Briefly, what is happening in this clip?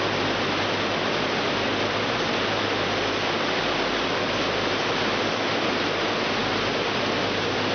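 A loud, steady hiss with a low hum underneath, unchanging throughout, with no speech or distinct events.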